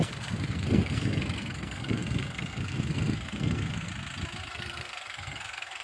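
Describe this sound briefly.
Mahindra 415 tractor's diesel engine running as the tractor drives across a field.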